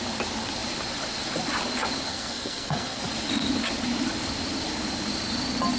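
Soft footsteps on a wooden deck and light knocks and clicks as a plastic storage box is carried and set down, over a steady low hum that grows stronger about halfway through.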